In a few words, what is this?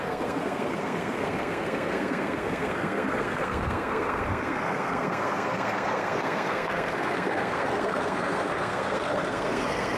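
stream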